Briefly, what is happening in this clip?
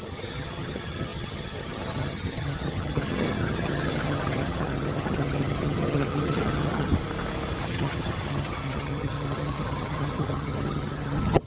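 Motorcycle engine running on the move, with wind buffeting the microphone.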